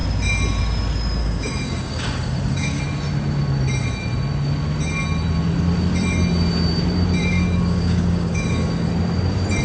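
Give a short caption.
EMD GP-series diesel locomotive moving slowly through a curve: the engine running with a steady low drone and the wheels squealing in a thin high tone.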